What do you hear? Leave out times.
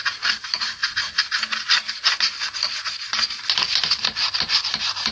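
A toothbrush scrubbing a foam-covered rusty metal mouse trap part in quick scraping strokes.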